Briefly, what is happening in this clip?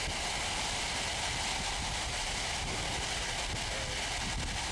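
Steady road noise from a moving vehicle, with wind buffeting the microphone.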